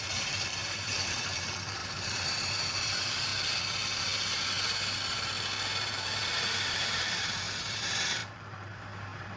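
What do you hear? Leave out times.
Wood lathe spinning a wooden blank while a hand-held turning tool cuts it, giving a continuous rasping scrape of shavings over a steady low hum.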